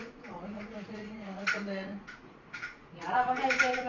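People talking, with a few light clicks or clinks scattered through the talk.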